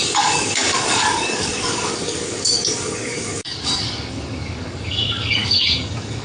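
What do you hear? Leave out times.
Cutlery clinking and tapping against a dish in a quick run of clinks.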